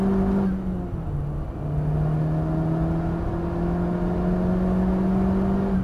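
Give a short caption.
Honda Civic Type R FK8's turbocharged 2.0-litre four-cylinder engine heard from inside the cabin, pulling hard through the gears.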